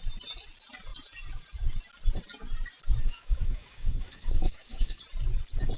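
Computer mouse clicks and keyboard taps while working at a desk: scattered sharp clicks, a quick run of them a little past the middle, over soft low knocks about three or four a second.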